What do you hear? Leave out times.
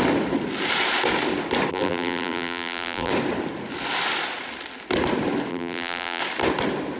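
Aerial firework shells bursting in a rapid, unbroken barrage.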